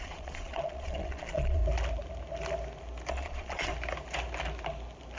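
Paper pages of a thick handmade junk journal being turned by hand: a run of light paper rustles and taps, with a louder low thump about one and a half seconds in as the book is handled.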